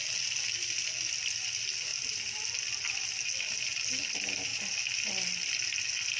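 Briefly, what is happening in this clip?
Coated chicken frying in hot oil in a steel wok: a steady sizzle with fine crackling pops throughout.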